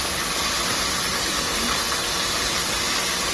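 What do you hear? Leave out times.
Hot oil sizzling steadily around small whole fish frying in a deep pan, an even hiss that does not let up.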